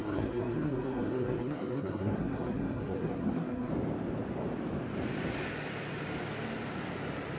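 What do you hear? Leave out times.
Yamaha scooter's single-cylinder engine running while riding, under a steady rush of wind and road noise.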